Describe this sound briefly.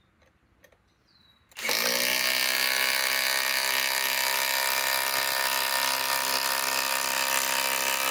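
SKIL PWR CORE 20 impact driver hammering 5-inch power lag screws into a thick timber beam.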